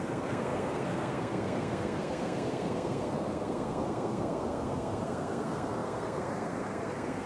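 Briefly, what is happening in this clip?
Atlantic surf: waves breaking and washing up the sand in a continuous rush that swells and eases.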